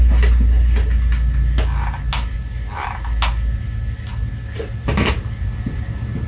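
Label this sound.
handling noise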